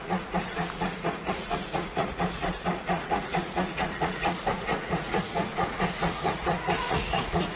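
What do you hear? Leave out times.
Steam locomotives of classes 50 and 52 (2-10-0 freight engines) working hard on the approach.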